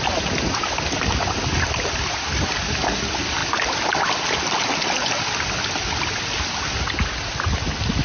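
Crowd of koi splashing and gulping at the water's surface, many small irregular splashes and smacks, over low wind buffeting the microphone.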